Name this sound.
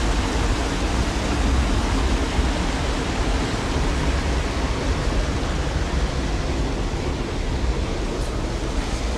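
stream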